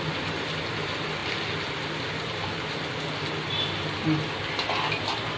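Mutton frying in a pan on a gas stove, a steady sizzle, with a few light clicks of a spoon against the pan in the second half as curd is added.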